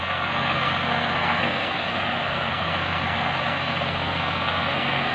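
Tractor diesel engine running steadily while its hydraulics tip the trolley bed up to dump a load of soil.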